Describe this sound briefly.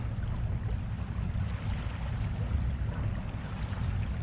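Waterfowl calling a few times over a steady low rumble.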